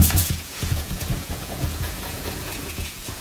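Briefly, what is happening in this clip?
Hands handling paper and card on a cutting mat, with paper sliding and rubbing and a few light taps.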